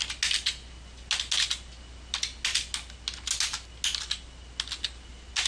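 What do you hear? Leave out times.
Computer keyboard typing in irregular runs of keystrokes with short pauses between them.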